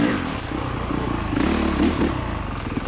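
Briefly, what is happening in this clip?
Dirt bike engine being ridden on a trail, the throttle opening and closing so the engine note rises and falls again and again.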